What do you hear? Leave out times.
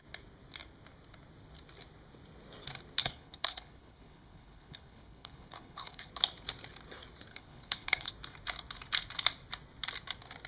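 Plastic clicks, taps and rattles of a Nerf Nitefinder dart blaster being handled.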